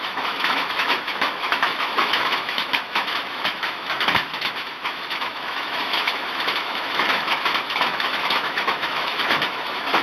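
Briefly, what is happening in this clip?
A hailstorm: a dense, steady clatter of countless large hailstones pelting down with rain, loud and unbroken.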